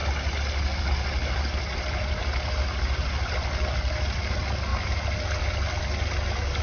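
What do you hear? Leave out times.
Steady rush of water pouring down a manmade waterfall into a pond, with a deep rumble underneath.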